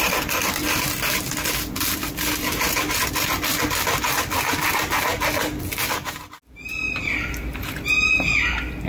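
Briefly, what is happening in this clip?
A knife sawing through crisp toasted sandwich bread on a wooden board.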